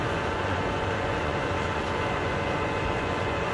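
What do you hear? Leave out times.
Metal lathe running at a very slow spindle speed, about 7 revs per minute, while spring wire winds onto a turning tailshaft. It makes a steady mechanical hum with a few constant whining tones from the motor and gearing.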